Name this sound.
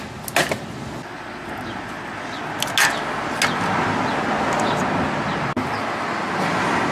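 power drill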